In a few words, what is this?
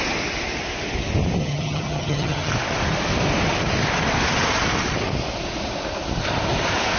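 ocean waves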